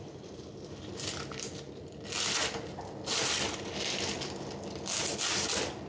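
Small kitchen knife chopping rocket (arugula) leaves on a wooden cutting board: faint at first, then a run of separate crisp cuts from about two and a half seconds in.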